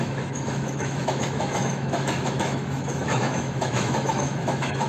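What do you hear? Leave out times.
Freight train of flatcars rolling past at close range: a steady, unbroken rumble of steel wheels on rail with a continuous light clatter over the rail joints.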